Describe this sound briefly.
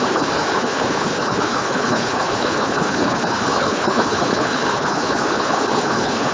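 Steady factory-hall background noise: an even rushing hiss from ventilation and machinery, with a faint steady high whine and a few faint ticks.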